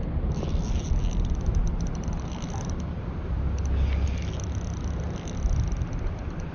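Fishing reel working while a hooked smallmouth bass is played: runs of fine mechanical ticking and gear whir over a low rumble, with a short hiss near the end.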